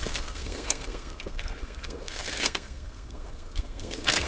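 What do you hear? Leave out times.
Dry branches cracking and snapping and brush rustling as dead wood is pulled and broken, with footsteps on dry, stony ground.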